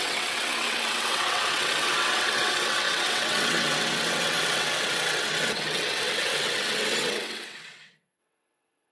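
Electric jigsaw cutting through a wooden board, its blade sawing steadily for about eight seconds, then switched off and winding down.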